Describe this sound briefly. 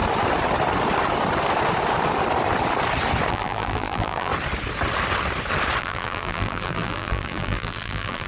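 Strong gusty wind buffeting the microphone with a constant low rumble, over the wash of heavy storm surf breaking on the beach.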